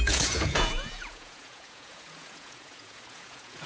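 Metal armour clanking and scraping as an Iron Man gauntlet works at War Machine's faceplate: a quick run of clanks with a ringing metallic tone in the first second, then a short whirring sweep before it goes quiet.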